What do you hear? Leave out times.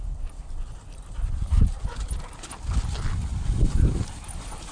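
Two dogs running flat out through tall grass close by.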